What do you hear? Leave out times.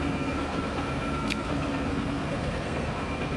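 Diesel construction machinery running steadily, a hum with a few held higher tones.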